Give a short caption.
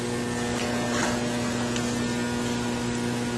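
Steady electrical mains hum, a low buzzing tone with its overtones, with a few faint clicks scattered through it.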